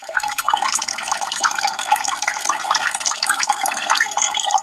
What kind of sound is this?
The sound of falling water
Falling, dripping